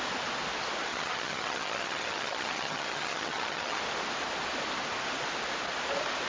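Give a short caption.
A steady, even hiss that stays the same throughout, with no distinct events.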